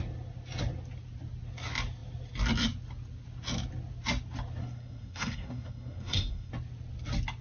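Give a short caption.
Knife slicing along a brook trout's rib cage on a plastic cutting board.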